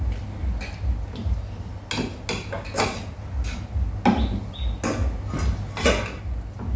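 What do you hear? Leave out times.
Chopsticks and spoons clinking and scraping against ceramic bowls and plates as people eat, in irregular short knocks, over a steady low rumble.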